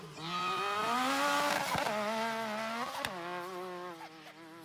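Side-by-side UTV engine accelerating hard, its pitch climbing over the first two seconds, then dropping back and fading away near the end.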